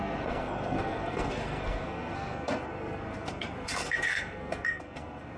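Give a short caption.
Helicopter approaching a hospital helipad.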